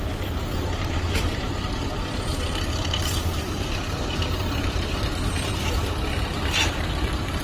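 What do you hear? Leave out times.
Road traffic with a steady low engine rumble.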